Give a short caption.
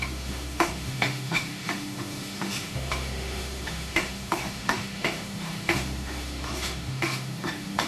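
A metal spoon stirring and scraping vegetables around a stainless steel pan.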